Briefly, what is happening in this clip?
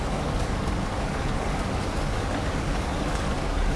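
Steady rain falling: an even hiss with scattered small drop ticks.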